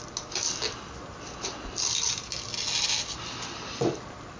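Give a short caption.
Bottles, containers and a utensil clinking and rattling on a work table while hair-oil bottles are being filled, with short rustling spells in between.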